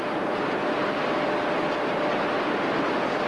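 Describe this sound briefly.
Processing machine running steadily with loose fibrous material tumbling and falling inside it. It makes an even mechanical rush with a faint constant hum under it.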